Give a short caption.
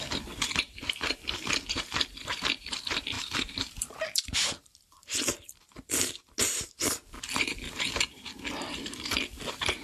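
Close-miked eating sounds: steady chewing of a mouthful of rice and beef rib, with crisp crunches throughout.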